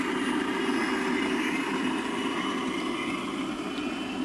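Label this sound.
model train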